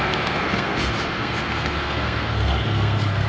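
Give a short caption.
Fried chicken and rice being handled with the fingers in a cardboard box, giving a few soft clicks and rustles, over a steady background noise.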